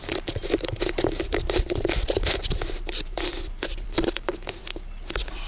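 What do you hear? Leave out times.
Close handling noise of a small action camera gripped and adjusted by hand: rubbing, scraping and rapid clicks on the body and mount.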